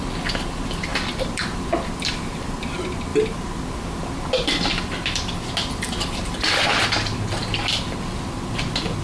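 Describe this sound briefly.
Close-up eating sounds from a seafood boil: scattered clicks and cracks of shellfish shells and utensils.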